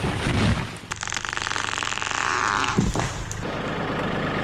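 A Stihl two-stroke chainsaw runs at high revs for about two and a half seconds, starting sharply about a second in. Before it there are low, heavy crashing sounds, and a sharp crack comes near the end of the saw's run, as felled trees come down.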